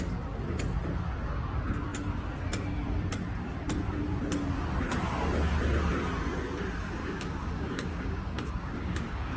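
Regular footsteps on paving, a little under two steps a second, over a steady rumble of road traffic that swells briefly about six seconds in.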